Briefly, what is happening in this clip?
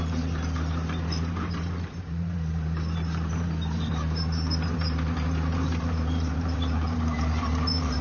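Diesel engines of heavy earthmoving machinery running steadily.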